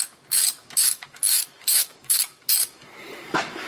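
Hand socket ratchet clicking in short bursts, about two a second, as a 10 mm socket turns the fastener on a snowmobile engine's exhaust valve bellows cover. The clicking stops about three seconds in, giving way to faint rubbing and a scrape.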